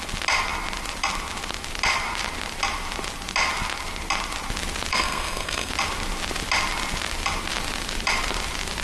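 Mechanical pendulum metronome in a wooden pyramid case ticking steadily, a sharp tick about every three-quarters of a second.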